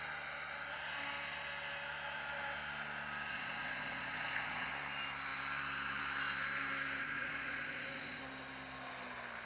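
Align T-Rex 550 RC helicopter's motor and rotor whining steadily as it hovers low and touches down. Near the end the rotor spools down and the pitch falls.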